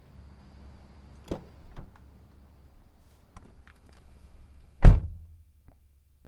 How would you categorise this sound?
Sound effects > Vehicles